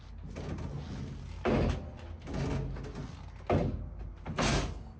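Manual sheet-metal folding machine being worked on a stainless steel sheet: three sharp knocks as the clamping beam and bending leaf come down and fold a 5 mm edge to 90 degrees, the first knock the loudest.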